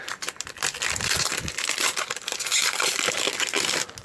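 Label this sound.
card pack wrapper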